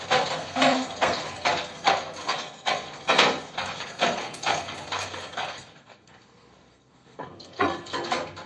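Metal knocking and rattling, about two knocks a second for six seconds, then a pause and a few more knocks near the end, as the flathead engine hanging on the hoist chains is worked by hand to line it up with the gearbox.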